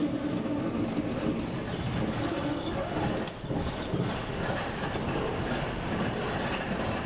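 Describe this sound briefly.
R42 subway train running on an elevated steel line, heard from inside the front car: steady rumble and clatter of wheels over the rails.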